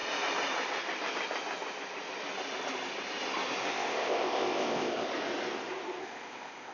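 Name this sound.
steam train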